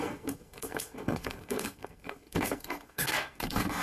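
Scissors snipping through a clear plastic blister pack: a series of sharp clicks and crackles, with the loudest snaps about two and a half seconds in and again just after three seconds, and the plastic crinkling as it is pulled apart.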